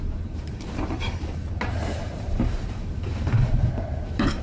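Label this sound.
handling noise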